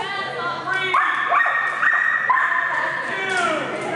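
A dog barking and yipping in high-pitched, drawn-out calls, with people's voices underneath.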